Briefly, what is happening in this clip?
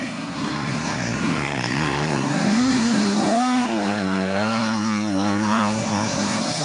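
Enduro racing motorcycle revving up and down hard as it comes closer, the rider working the throttle through the special test's turns.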